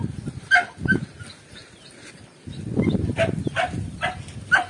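A dog barking in short, sharp yaps: a few near the start, then about two a second from halfway on. Low rustling underneath from footsteps through corn plants.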